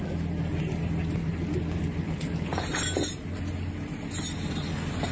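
Fishing vessel's engine and deck machinery running with a steady low hum. A few brief sharp sounds come about two and a half seconds in.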